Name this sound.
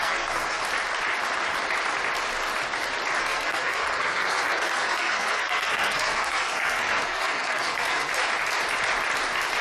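audience applause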